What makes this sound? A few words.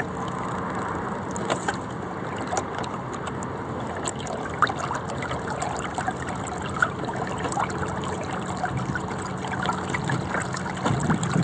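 water on hull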